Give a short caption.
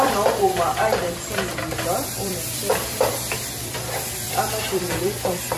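Wooden spoon stirring and pressing cooked leafy greens in a pot, with irregular scrapes and knocks against the pot's side, over a sizzle from the hot pot.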